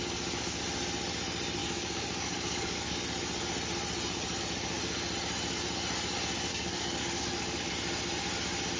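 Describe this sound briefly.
Portable band sawmill's engine running steadily as the saw head travels along the log, cutting a board.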